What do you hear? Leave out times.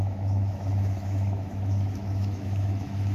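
Express passenger riverboat under way at speed, its engines giving a steady low drone over the rush of its wake.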